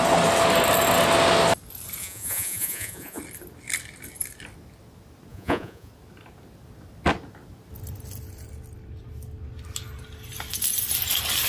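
A stick vacuum running with its bare wand on carpet shuts off about one and a half seconds in. A few sharp clicks of the dust bin being handled follow, then near the end small debris rattles as it pours out of the emptied bin onto the carpet.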